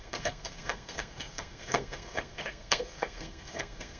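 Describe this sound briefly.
Deck of tarot cards being shuffled by hand: a quick, irregular run of soft card clicks and flicks.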